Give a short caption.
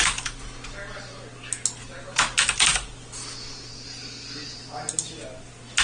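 Typing on a computer keyboard: irregular bursts of keystrokes with pauses between them.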